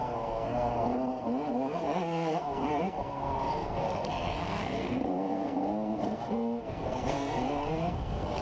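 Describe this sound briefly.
Yamaha YZ125 two-stroke motocross engine revving hard and shifting up, its pitch climbing in sweep after sweep and dropping back between gears, heard close up from the rider's helmet.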